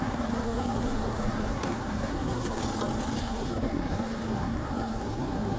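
Ciba chili paste frying in a giant wok of hot oil: a loud, steady sizzle over a constant low drone with a hum.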